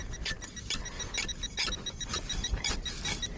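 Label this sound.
digging tool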